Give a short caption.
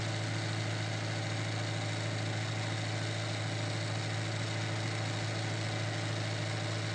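Electric sewing machine running steadily at speed, stitching embroidery through fabric held in a hoop.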